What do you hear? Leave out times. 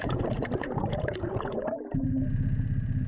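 Underwater sound of a diver's breathing gear: bubbling and gurgling over a steady low hum, broken by a few short pauses.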